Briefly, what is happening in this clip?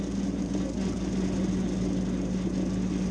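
Mahindra tractor's diesel engine running steadily while pulling a brush hog (rotary cutter) through tall grass.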